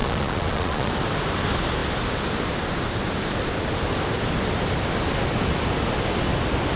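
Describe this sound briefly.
Heavy surf breaking on a rocky shore.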